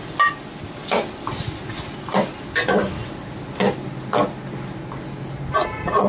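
Steel ladle clinking against a steel karahi and the serving plate, about eight irregular clinks, as fried chicken pieces are pushed into the pot and stirred into the tomato masala.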